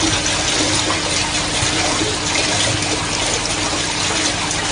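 Aquarium water trickling and bubbling from aeration and filter flow, with a steady low hum underneath.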